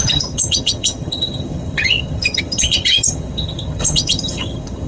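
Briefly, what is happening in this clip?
European goldfinches chirping and twittering: short, high, quick calls in scattered bursts.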